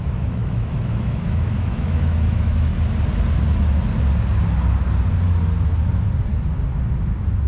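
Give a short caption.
City street traffic.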